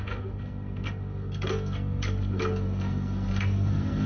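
Hand tool working a crimp-type hose clamp off a motorcycle oil-tank hose: a series of irregular sharp metallic clicks. A steady low hum runs underneath.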